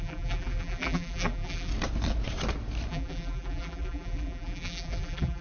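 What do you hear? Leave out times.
A folded paper instruction leaflet being handled and unfolded: light rustles and small ticks of paper and fingertips.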